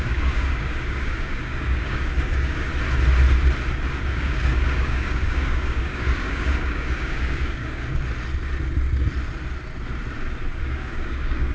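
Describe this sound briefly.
KTM enduro dirt bike engine running as the bike rides along a rough stony track, under heavy wind buffeting on the camera's microphone.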